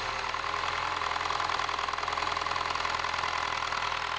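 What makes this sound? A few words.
car engine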